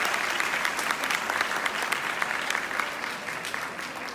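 Audience applauding with many hands clapping, the applause dying away toward the end.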